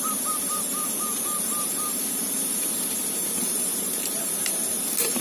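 A bird calls a quick run of about a dozen short, clear notes that slows and drops slightly in pitch over about two seconds. A few sharp clicks follow near the end, the last the loudest.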